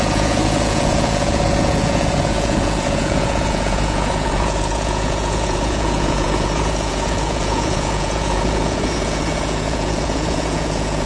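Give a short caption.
Diesel engine of a JCB 3DX backhoe loader idling steadily. It is heard close up at the engine bay first.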